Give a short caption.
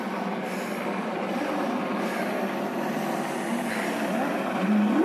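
A convoy of cars rolling past at low speed with steady engine and road noise.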